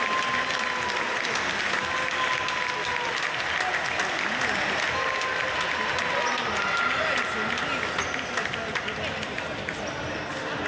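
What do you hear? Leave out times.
Crowd voices in a sports hall.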